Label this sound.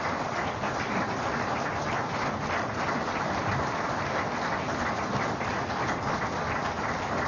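audience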